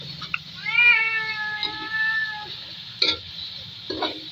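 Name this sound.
cat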